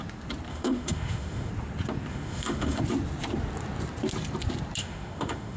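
A hand screwdriver tightening the screws of a sliding-door latch: scattered small metal clicks and taps, irregularly spaced, over a low steady rumble.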